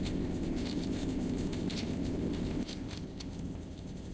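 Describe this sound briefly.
A steady low hum with scattered light taps and handling rustles.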